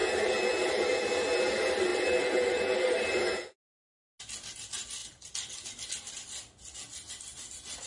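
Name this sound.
shop vacuum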